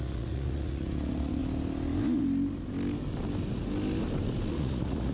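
KTM EXC 500 single-cylinder four-stroke motorcycle engine running hard on the throttle with the front wheel up in a wheelie, with wind noise over the helmet microphone. About one and a half seconds in, the engine note rises and falls quickly; after that it moves up and down in short steps as the throttle is worked.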